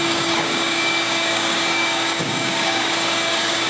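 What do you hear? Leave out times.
Shop vacuum running steadily, its nozzle sucking debris off a steel pickup bed floor, with a few brief changes in its sound along the way.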